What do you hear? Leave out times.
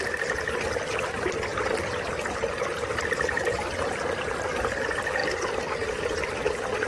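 Small brook babbling and trickling steadily.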